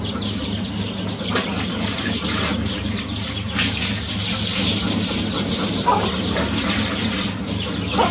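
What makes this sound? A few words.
chicken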